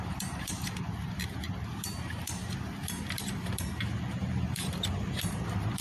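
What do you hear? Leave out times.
Ratcheting PVC pipe cutter working through a white PVC sprinkler pipe.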